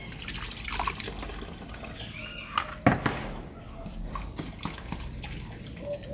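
Red chile sauce poured and worked through a plastic strainer into a simmering pot of broth, liquid splashing and dripping, with a sharp knock about three seconds in.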